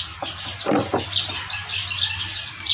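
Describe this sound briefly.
Light clicks and knocks of small plastic trigger parts being handled and fitted together on a wooden tabletop, a few of them sharper, with birds chirping and a steady low hum behind.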